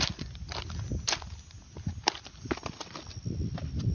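Footsteps crunching on loose gravel, irregular steps a few times a second.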